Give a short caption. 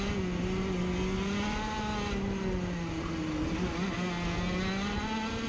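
Sirio TT85 100cc two-stroke kart engine at racing revs, heard from on board the kart. Its pitch climbs steadily along each straight and drops sharply under braking into the corners, over and over.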